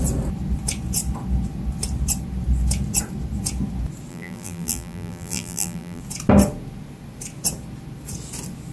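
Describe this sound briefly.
Kitchen scissors snipping slices of white bread into small cubes: a run of soft, irregular snips.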